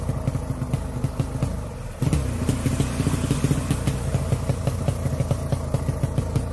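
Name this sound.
motorcycle engine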